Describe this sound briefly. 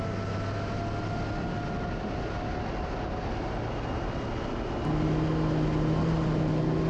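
Electric boat running at speed: the steady whine of its E-Motion 180 HP electric outboard over rushing water and wind.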